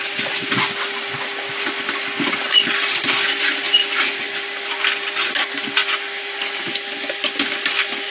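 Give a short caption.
Canister vacuum cleaner running while its nozzle and wand are worked over a wooden floor, with frequent knocks and rubbing from the hose and nozzle.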